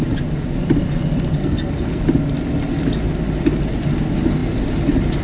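Steady low rumble of a car driving slowly on a wet road, heard inside the cabin, with scattered faint ticks.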